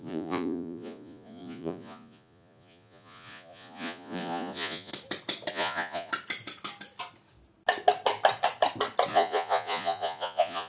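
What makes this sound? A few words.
frying pan, whisk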